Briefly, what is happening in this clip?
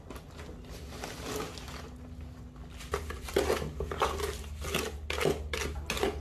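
Plastic liner bag of dry stucco patch mix rustling and crinkling as hands reach into it.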